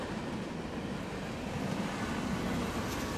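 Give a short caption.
Freight train of loaded steel coil cars rolling past at close range, its wheels clacking over the rail joints, with a thin steady squeal running over the rumble.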